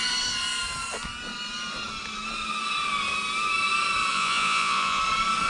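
FPV quadcopter's brushless motors and propellers whining steadily, the pitch wavering with throttle, then dipping briefly and climbing again near the end.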